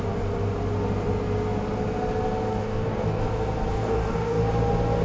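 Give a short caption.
Mercedes-Benz O305 city bus diesel engine running under way.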